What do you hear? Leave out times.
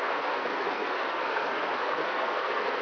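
Small forest stream running steadily, its water rushing through a tangle of fallen branches and logs.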